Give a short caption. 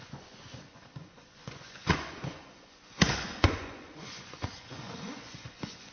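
Two grapplers scrambling on foam mats at full speed: bodies and limbs knock and thump onto the mat amid rustling of clothing.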